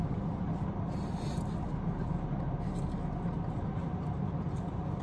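Steady low hum inside a car's cabin with the car running, and a brief faint rustle about a second in.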